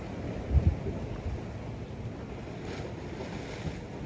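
Steady wash of sea waves with wind buffeting the microphone, and one low thump about a second in.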